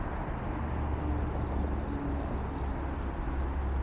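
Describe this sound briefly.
Steady, dense traffic noise from a busy multi-lane freeway of cars and trucks, heard from an overpass above it.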